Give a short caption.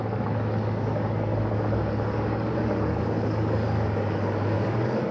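Diesel engines of heavy construction machinery (bulldozer, excavator, dump truck) running steadily.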